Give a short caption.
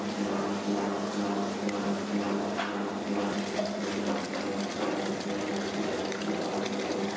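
Water pouring from a hose into a large aluminium pot of frozen fish pieces, splashing steadily into the water already in it as the ice thaws off the fish. A steady hum runs underneath.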